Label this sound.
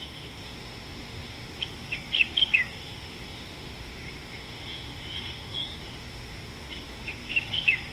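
bird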